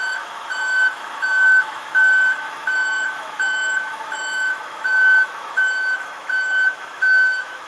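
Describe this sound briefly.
A reversing alarm on heavy farm or transport machinery beeping in a steady, regular pattern over a running diesel engine.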